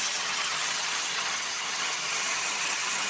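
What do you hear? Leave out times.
Parkside PZKS 2000 B2 sliding compound mitre saw, a 2000 W motor driving a 24-tooth blade, running with a steady whine and cutting through a 65 mm thick softwood board at its maximum cutting height.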